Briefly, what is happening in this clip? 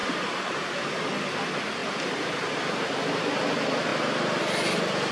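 Steady, even outdoor hiss of forest ambience, with a few faint, short falling chirps.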